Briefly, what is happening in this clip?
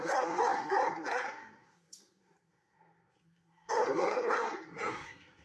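A dog barking in a kennel, in about ten loud bouts of barks with short pauses between them, over a faint steady low hum.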